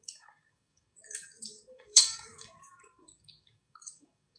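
Soft, scattered wet clicks and squishes of rice and mutton curry being mixed by hand and eaten, with one louder, sharp mouth or handling sound about two seconds in.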